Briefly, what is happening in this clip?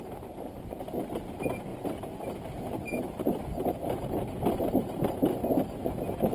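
Dirt bike rolling over a rough, rutted trail.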